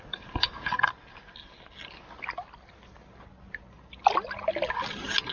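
Water splashing and sloshing as a carp is released from a wet fabric landing sling into shallow lake water. Two bouts of splashing, about half a second in and again past the middle.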